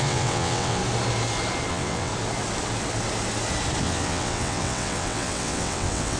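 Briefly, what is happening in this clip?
Road traffic on a city street.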